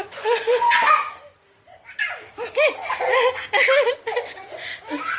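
Young children laughing and giggling in short runs, breaking off briefly about one and a half seconds in before the laughter picks up again.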